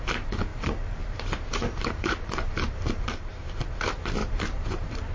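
Tarot deck being shuffled by hand to draw a clarifier card: a quick, irregular run of card clicks and slaps.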